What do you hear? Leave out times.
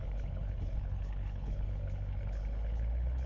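Car engine running with a steady, deep low rumble.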